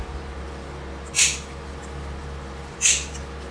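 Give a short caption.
Small pruning snips cutting through woody calamondin roots.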